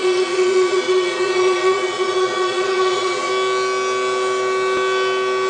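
DeWalt two-speed benchtop thickness planer running with a loud, steady high-pitched whine as a board feeds through it.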